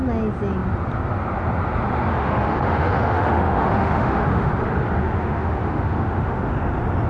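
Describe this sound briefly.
Continuous outdoor background noise.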